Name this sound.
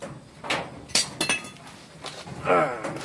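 box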